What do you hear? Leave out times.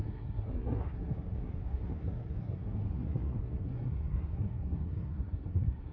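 Steady wind noise buffeting the microphone of a camera riding on a moving electric skateboard, a low rumble throughout.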